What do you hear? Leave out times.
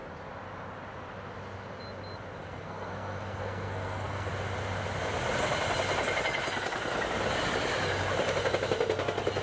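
Diesel commuter train approaching on the tracks.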